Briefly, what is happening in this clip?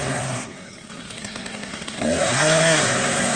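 Two-stroke gas chainsaw cutting into a tree trunk. It is throttled up to full revs in a series of bursts and drops back to idle between them.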